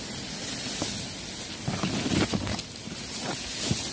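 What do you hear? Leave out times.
Tall grass rustling and swishing against the camera and body as someone pushes through dense growth on foot.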